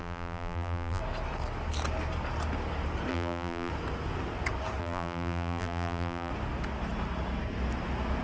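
Steady street traffic noise with the low rumble of passing vehicle engines, and a few light clicks.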